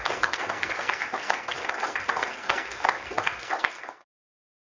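Audience applauding, many hands clapping, cut off suddenly about four seconds in.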